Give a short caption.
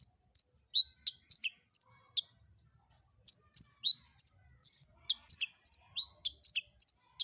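Caged male sunbird singing.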